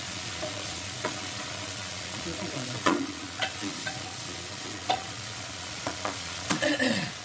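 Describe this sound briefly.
Meat (gosht) frying in a pot on a gas stove, browning with a steady sizzle.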